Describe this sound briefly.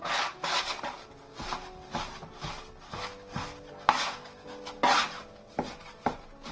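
Hands working a bran and bread-flour dough against a work surface.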